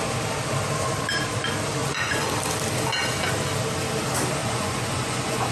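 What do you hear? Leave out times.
Fried rice being scooped from a wok into a small ceramic bowl with a wooden spatula, with about six short ringing clinks of the bowl and utensils. A steady low hum runs underneath.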